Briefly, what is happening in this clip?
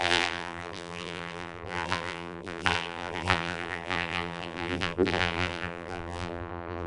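A plastic courier mailer bag crinkling and rustling as it is pulled open by hand, in a quick run of crackles.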